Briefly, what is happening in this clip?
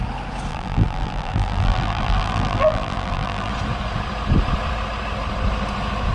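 Ford Super Duty dually pickup's engine running at low speed as it slowly pulls a fifth-wheel trailer forward over gravel, with crunching from the tyres and a few short, high chirps scattered through.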